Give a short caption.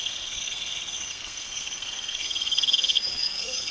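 Crickets chirping in a steady repeating pattern.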